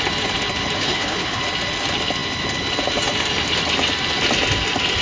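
Small electric drive motor and gearbox of an HB Toys R1013 RC rock crawler whining steadily as it crawls up over a concrete block ledge, growing louder near the end.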